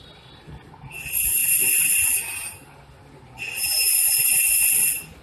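A pen scratching along a set square on drawing paper as two straight lines are drawn, each stroke about a second and a half long, the second starting about three and a half seconds in.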